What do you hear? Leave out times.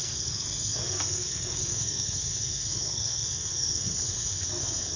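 Steady high-pitched drone of a forest insect chorus over a low rumble, with a few faint short sounds mixed in.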